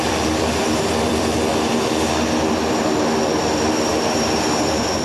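Turboprop aircraft engines running, a steady drone with a thin high turbine whine over it.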